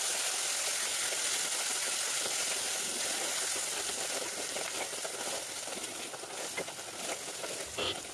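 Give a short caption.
Ginger-garlic paste dropped into hot coconut oil and onions in a clay pot.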